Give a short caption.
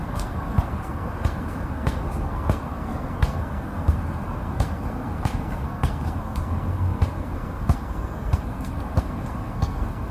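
Soccer ball being juggled.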